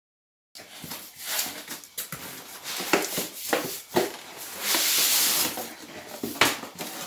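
After about a second of dead silence, a cardboard box and plastic packaging are handled: irregular scraping and rustling with several sharp knocks of the box flaps, and a longer hissing rustle about four and a half seconds in.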